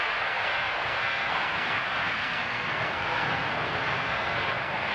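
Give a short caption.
Air France Concorde's four Olympus 593 turbojets at takeoff power during its takeoff roll and climb-out: a loud, steady jet noise.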